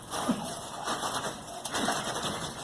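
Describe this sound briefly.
Scattered soft clicks and wet scraping from a steel rebar column cage being shaken in freshly poured concrete, settling the concrete around the steel.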